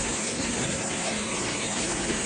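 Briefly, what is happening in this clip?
Surf breaking on a beach.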